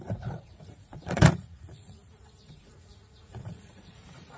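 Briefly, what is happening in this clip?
Knocks, clicks and hay rustling from a homemade chipboard hay press being worked by hand with its lever.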